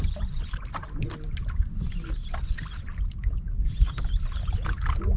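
Water washing and lapping against a small wooden boat's hull, with wind on the microphone and scattered light clicks and splashes.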